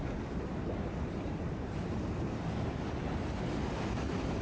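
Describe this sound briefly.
Wind buffeting the microphone over a steady wash of sea waves.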